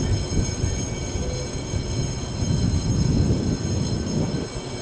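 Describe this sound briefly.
Low, uneven rumble of a Taiwan Railways EMU500-series electric multiple unit pulling away from the station, with a thin steady high whine over it.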